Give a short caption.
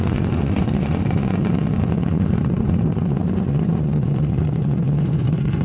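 Ariane 5 ECA rocket lifting off: the Vulcain main engine and its two solid rocket boosters firing together. A steady deep rumble that grows slightly louder as the rocket climbs.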